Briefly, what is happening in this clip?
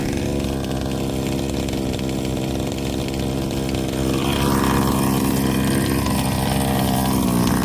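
Small two-stroke petrol engine of a 1/5-scale RC Baja buggy running steadily at low revs.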